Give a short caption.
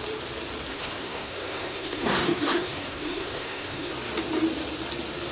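Paneer cubes frying in a shallow layer of oil in a kadhai, a steady sizzle.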